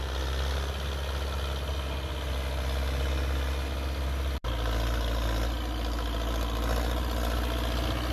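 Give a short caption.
Belarus 925 tractor's diesel engine running steadily under load as it drives a rotary tiller through dry soil.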